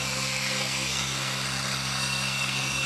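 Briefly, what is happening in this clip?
Align T-Rex 600 electric RC helicopter hovering: its brushless motor and spinning rotors give a steady high whine over a low, even hum.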